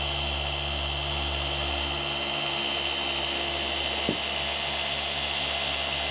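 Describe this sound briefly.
Rupes polisher with a microfiber cutting pad running steadily at speed 4, cutting out 2000-grit wet-sanding scratches in car paint.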